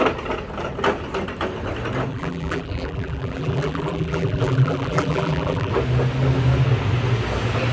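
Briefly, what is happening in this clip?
Street traffic.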